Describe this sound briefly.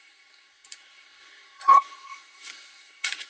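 Typing on a computer keyboard.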